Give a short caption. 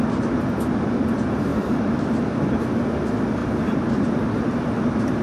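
Steady, even rushing noise inside a jet airliner's cabin in flight, with a few faint light clicks now and then.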